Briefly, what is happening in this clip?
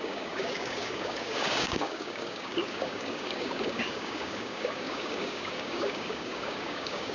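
River water flowing steadily over a shallow run.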